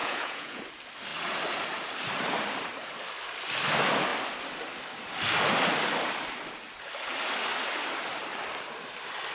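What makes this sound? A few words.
waves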